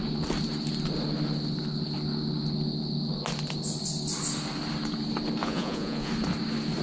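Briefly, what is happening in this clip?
Steady high-pitched trilling of crickets in the woods.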